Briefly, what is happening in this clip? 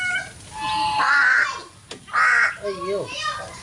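Pet crows cawing loudly in repeated bouts of harsh calls.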